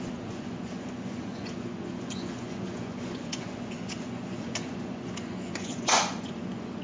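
Children chewing candy: scattered faint mouth clicks over a steady low room hum, with one short hissing burst about five and a half seconds in.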